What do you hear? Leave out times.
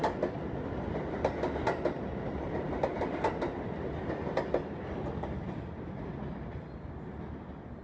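New York City subway train pulling out of an elevated station.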